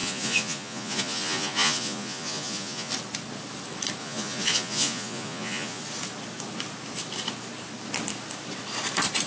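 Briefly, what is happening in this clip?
Small fine-pointed scissors snipping paper in quick, faint, irregular snips while cutting fine detail freehand.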